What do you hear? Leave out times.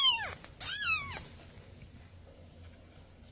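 One-week-old ragdoll kittens mewing: three high, wavering cries in quick succession.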